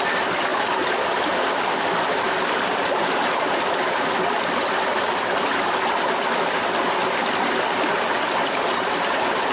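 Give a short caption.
Running water: a stream flowing with a steady, unbroken rush.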